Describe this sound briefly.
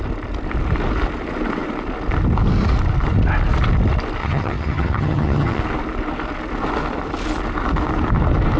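Mountain bike riding down a rocky trail.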